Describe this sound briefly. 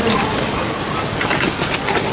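Muscovy ducklings feeding from a plastic tub: faint, irregular clicking and tapping of their bills against the tub and the feed.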